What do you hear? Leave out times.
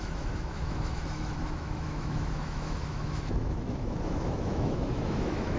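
Motorcycle at highway speed: wind rushing over the microphone over the steady drone of a Bajaj Pulsar NS200's single-cylinder engine.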